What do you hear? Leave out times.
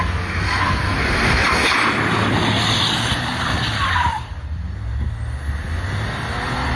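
Full-size SUV doing donuts in snow: its engine revving and its tyres spinning and throwing snow, with a few short high chirps.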